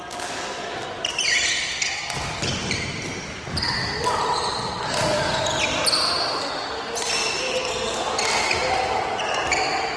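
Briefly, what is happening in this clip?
Doubles badminton rally in a large sports hall: rackets strike the shuttlecock with short sharp cracks, and shoes squeak on the wooden court floor as the players move.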